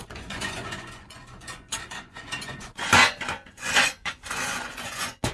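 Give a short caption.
Pieces of scrap metal clanking, rattling and scraping against each other in a string of short handled hits.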